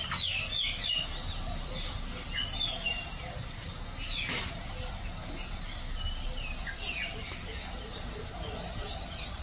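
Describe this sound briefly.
Birds calling: scattered chirps.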